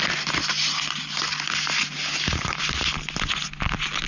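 A sheet of paper rustling and crinkling as hands fold it and press the creases flat, with many small irregular crackles.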